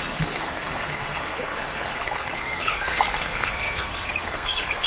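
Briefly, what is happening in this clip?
Steady background noise with a constant high-pitched tone and scattered faint clicks and chirps.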